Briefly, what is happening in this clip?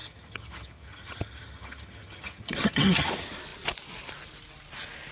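Footsteps of a person walking along a dirt woodland path strewn with leaves, in a steady soft rhythm.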